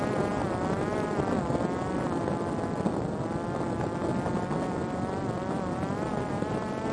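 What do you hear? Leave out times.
Parrot Disco fixed-wing drone in flight, heard from its onboard camera: the electric motor and pusher propeller whine, wavering in pitch as the throttle changes, over heavy wind rush.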